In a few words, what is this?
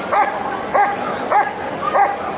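dog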